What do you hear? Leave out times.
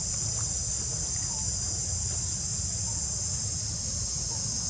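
Dense insect chorus: a steady, high-pitched buzzing drone that never lets up, with a few faint clicks over it.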